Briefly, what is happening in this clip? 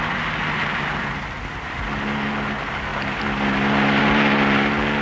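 Small car's engine running as it drives.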